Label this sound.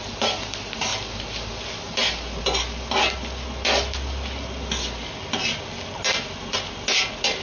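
spoon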